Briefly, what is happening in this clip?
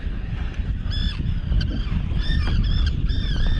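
Several seabirds calling.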